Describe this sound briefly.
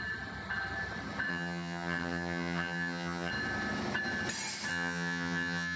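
Amtrak Empire Builder passenger train, led by GE Genesis diesel locomotives, approaching and drawing alongside. The locomotives' engines and the rolling wheels grow steadily louder.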